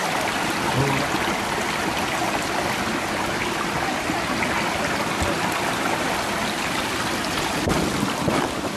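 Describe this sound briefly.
Small forest creek running over rocks, a steady rush of water.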